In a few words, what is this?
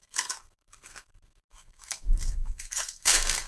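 card pack wrapper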